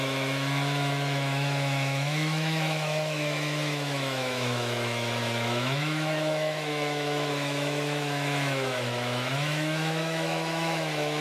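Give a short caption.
Two-stroke chainsaw at full throttle, ripping lengthwise along a log in a chainsaw mill.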